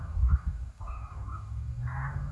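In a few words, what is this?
animal calls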